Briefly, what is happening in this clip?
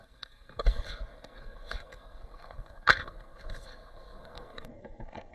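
Skateboard wheels rolling on concrete with a steady rumble, broken by about five sharp clacks of the board spread through.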